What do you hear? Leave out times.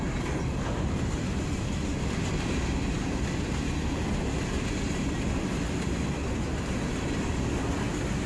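Empty coal hopper cars of a freight train rolling past.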